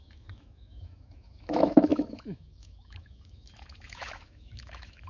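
Hands sloshing and splashing in shallow muddy water while groping through the mud for snails and clams. There is a louder splash about one and a half seconds in, and a few smaller ones later.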